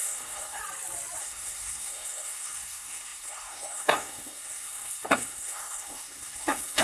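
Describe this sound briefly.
Marinated chicken pieces frying in oil on a hot tawa at high heat: a steady sizzling hiss.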